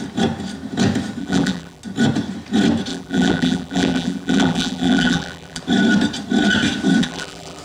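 Small auger bit file rubbing back and forth across the steel cutting edge of an auger bit as it is sharpened, in short even strokes of nearly two a second.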